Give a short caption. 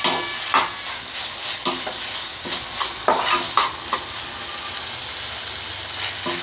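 A wooden spatula stirring and scraping mashed elephant apple pickle around a non-stick frying pan, with irregular scrapes and taps, over a steady sizzle of frying.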